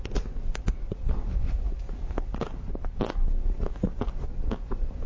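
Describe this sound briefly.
Close-miked biting and chewing of a chocolate-coated ice cream bar studded with nuts.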